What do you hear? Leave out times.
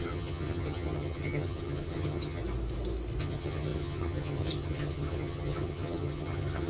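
Prosciutto sizzling steadily in a hot frying pan, with a few light clicks of a fork against the pan.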